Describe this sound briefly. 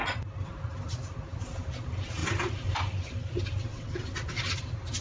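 Scattered small clicks, taps and crinkles of kitchen handling: a glass spice jar, a metal spoon and crumpled aluminium foil being worked while a lamb shank is seasoned. A steady low hum runs underneath.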